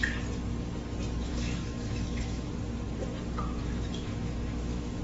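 Glue brush dabbing and scraping in a plastic tub as glue is picked up for painting onto dowels: a few faint, scattered clicks and small ticks over a steady low hum.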